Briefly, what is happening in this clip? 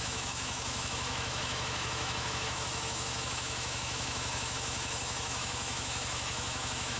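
Vertical band saw running steadily and ripping a log lengthwise: a constant machine drone with the hiss of the blade in the wood.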